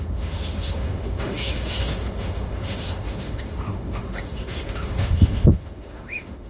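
Small cage birds chirping repeatedly in short calls, with one loud thump about five and a half seconds in.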